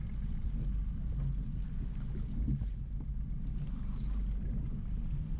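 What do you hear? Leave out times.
Steady low rumble of wind buffeting the microphone aboard a small boat at sea.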